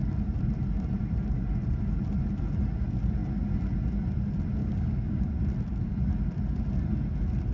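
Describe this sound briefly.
Cabin noise of a Boeing 737-800 on its landing rollout: a loud, steady low rumble of its CFM56 engines and the wheels on the runway, heard from a seat over the wing.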